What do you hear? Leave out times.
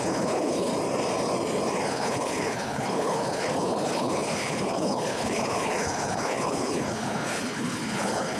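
Handheld gas torch on a yellow Bernzomatic cylinder burning with a steady rushing hiss of flame, its tone wavering slightly as the flame is kept moving over a plastic panel.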